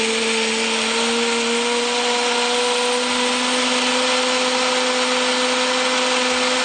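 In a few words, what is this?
mixer grinder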